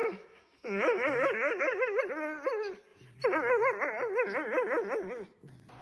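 A dog's long warbling whine-howls, the pitch wobbling rapidly up and down, in three bouts with short breaks about a second and about two and a half seconds in; the calling stops just before the end, leaving faint room noise.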